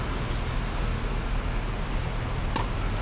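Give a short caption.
Steady low rumble of distant road traffic.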